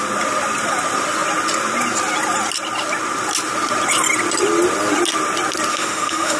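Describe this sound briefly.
Several sharp light clicks and taps of metal on metal and stone as stainless steel tubes, a steel ring and a flat steel square are handled and set down.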